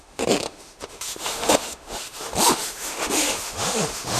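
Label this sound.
zipper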